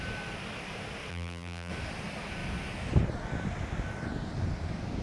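Muddy flash-flood torrent rushing down a stream channel in spate, a steady rushing of water, with wind buffeting the microphone and a stronger gust about three seconds in.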